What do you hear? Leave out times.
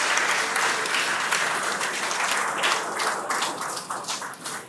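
Crowd applauding.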